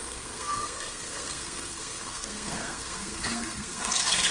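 Water splashing as it is poured from a glass bowl into a metal pot of red lentils, getting louder from about three and a half seconds in.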